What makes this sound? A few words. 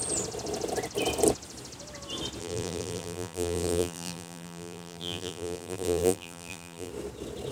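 knife on wood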